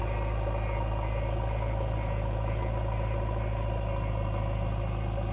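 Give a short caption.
JCB 3DX backhoe loader's diesel engine running steadily under load as the front bucket pushes soil, with a rapid repeating high beep over it.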